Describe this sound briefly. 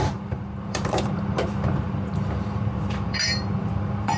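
Kitchen utensils and a cake pan being handled.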